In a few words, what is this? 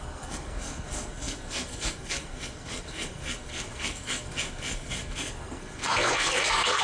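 shaving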